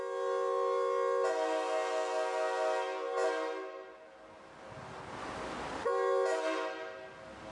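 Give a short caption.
Sand-cast Nathan Airchime K5H five-chime train horns blowing on compressed air.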